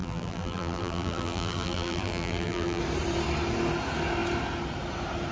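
Street traffic at a city intersection: cars running and passing close by, with a steady engine drone through the middle.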